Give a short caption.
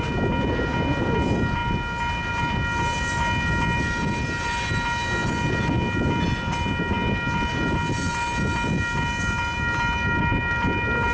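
Long freight train of covered hopper cars rolling steadily past, wheels rumbling on the rails, with a steady high-pitched tone of several pitches held over it.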